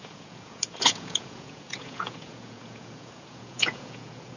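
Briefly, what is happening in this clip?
A person chewing a big mouthful of burrito.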